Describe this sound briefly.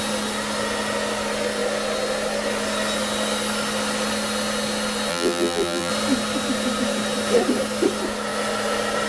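Handheld hair dryer running steadily, a constant rush of blown air with an even hum.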